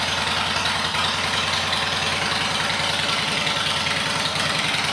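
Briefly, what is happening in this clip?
2008 Harley-Davidson Softail Deluxe's Twin Cam 96B V-twin, fitted with Vance & Hines pipes, being started: a click.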